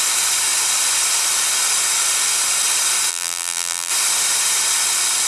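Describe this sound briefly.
Compressed air from a shop air compressor line hissing steadily into a plastic bag.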